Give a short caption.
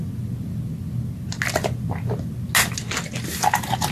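A dog eating chicken, rice, beans and tendons from a plastic tub.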